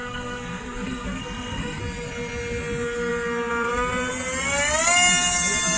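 Motor and propeller of a Zagi RC flying wing in flight, a steady whine that rises in pitch and grows louder about three and a half to four and a half seconds in, as the plane comes in low and climbs.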